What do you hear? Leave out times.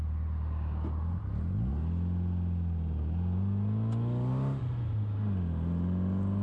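MG Midget's Rover K-series four-cylinder engine accelerating hard through the gears.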